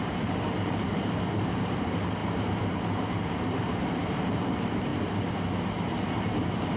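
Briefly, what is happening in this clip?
Steady cabin noise inside an E5 series Shinkansen travelling at speed: an even rumble of running noise with a constant low hum, unchanging throughout.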